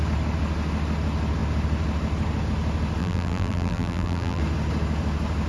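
Gillig transit bus engine idling steadily at a standstill, with a deep, even exhaust note.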